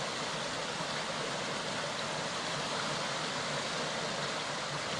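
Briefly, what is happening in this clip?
Clear mountain stream running, a steady, unchanging rush of water.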